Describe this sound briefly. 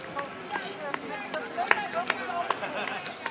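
Indistinct voices of a group of people talking.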